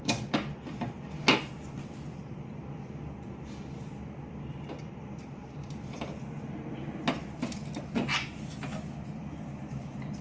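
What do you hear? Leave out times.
Scattered sharp clicks and taps of hard plastic as the laser printer's plastic scanner unit and its parts are handled and pressed into place.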